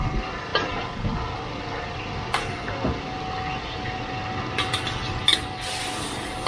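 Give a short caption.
Flat rice noodles stir-fried in a large wok: a metal spatula scrapes and knocks against the wok, with bursts of sizzling hiss.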